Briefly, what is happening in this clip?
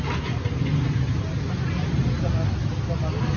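Busy street-side ambience.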